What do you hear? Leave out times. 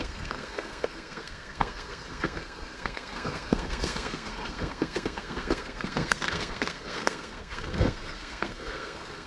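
Mountain bike being ridden over rough trail ground: a continuous rumble of tyres on dirt and stones, with frequent knocks and rattles from the bike.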